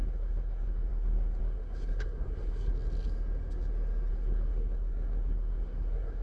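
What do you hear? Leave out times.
Jeep engine running steadily at low crawling speed with a deep rumble as the vehicle creeps down over loose rock, with a few scattered clicks and knocks from the tyres and chassis on the rocks.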